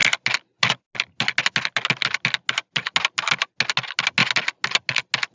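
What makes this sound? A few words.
pen on paper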